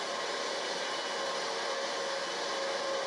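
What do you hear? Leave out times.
Steady machine whirring noise with a few faint steady hums, played back from a video over loudspeakers.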